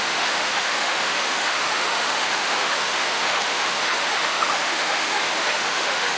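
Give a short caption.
Light rain falling steadily in a forest: an even hiss with scattered sharp ticks of single drops.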